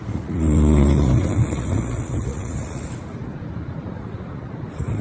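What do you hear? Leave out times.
A man snoring in his sleep: two long, rough snores.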